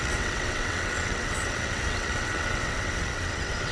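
Steady machine hum: a low rumble with two constant high whining tones, and faint rapid ticking coming in near the end.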